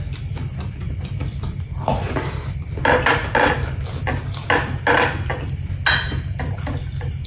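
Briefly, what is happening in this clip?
Close-miked eating sounds: chewing and mouth noises, with fingers picking rice off a plate and light clinks of the dish, in irregular sharp crackles. A steady low hum runs underneath.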